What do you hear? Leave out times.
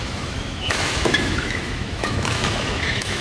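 Badminton doubles rally.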